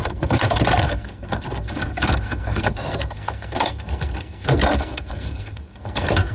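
Plastic dashboard trim from a 2000 Subaru Outback clicking and clattering as a loose trim bezel is handled: about ten sharp clicks and knocks at uneven intervals, with a low steady hum behind.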